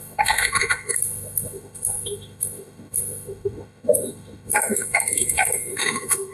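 Light clicking of a computer mouse and keyboard: a few scattered clicks, then a quick run of clicks about four and a half seconds in.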